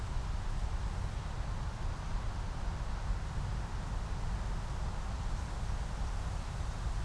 Moorlinse, Berlin Buch - near the pond, ambience
10:19 Moorlinse, Berlin Buch
Deutschland, 24 December